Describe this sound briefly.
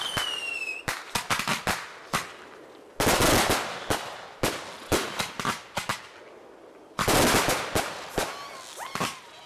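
Professional fireworks display at close range: large aerial shells launching and bursting in quick succession.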